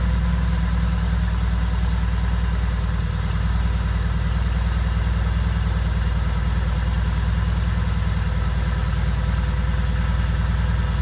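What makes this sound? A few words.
car engine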